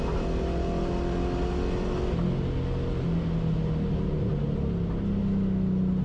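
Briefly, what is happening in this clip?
Ford SN95 Mustang engine at track speed, heard from inside the cabin.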